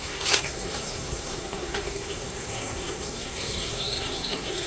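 Birds chirping and calling in short, scattered notes over a steady outdoor background with a faint high whine and a low hum. A single sharp click about half a second in.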